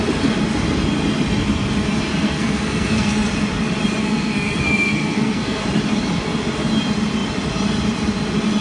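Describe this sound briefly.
Union Pacific freight train cars rolling past, a steady continuous rumble of steel wheels on rail.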